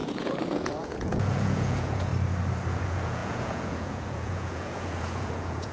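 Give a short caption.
Street ambience with indistinct voices and traffic.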